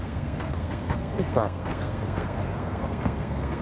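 Steady low rumble of outdoor city background noise. A man says a couple of words briefly about one and a half seconds in.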